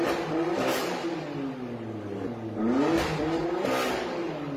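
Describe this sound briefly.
BMW F82 M4's twin-turbo 3.0-litre straight-six revved again and again at a standstill through an Armytrix valved cat-back exhaust.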